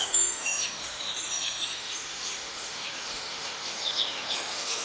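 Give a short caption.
Chimes tinkling continuously over a soft steady background hiss.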